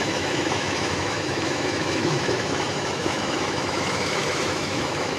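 Steady rushing and splashing of a heavy stream of water gushing from a tubewell outlet pipe into a brick tank.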